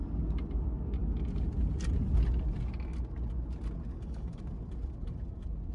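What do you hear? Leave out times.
Pickup truck cabin noise while driving: a steady low engine and road rumble.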